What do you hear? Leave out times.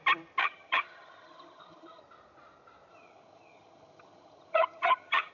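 Turkey calling.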